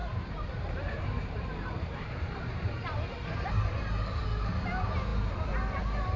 新崛江商圈, Kaoshiung City - Walking in the district
Walking in the district, Many young people shopping district
Xinxing District, Kaohsiung City, Taiwan, 15 May 2014, ~20:00